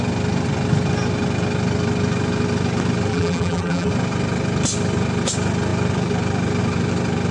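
Mahindra 4x4 jeep engine running steadily at low revs as it crawls up a muddy slope, with two sharp clicks about five seconds in.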